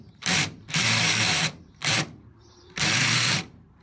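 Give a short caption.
Cordless drill driving a screw eye hook into a wooden beam, its motor run in stop-start bursts.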